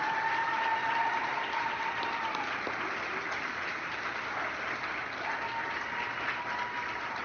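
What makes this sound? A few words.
audience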